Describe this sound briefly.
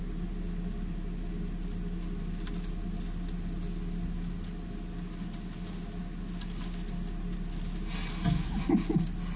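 Steady low hum that does not change.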